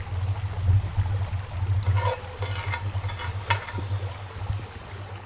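Small river flowing steadily, with a few faint clicks and one sharp click nearly three and a half seconds in.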